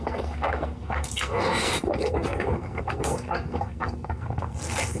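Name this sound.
noodle slurping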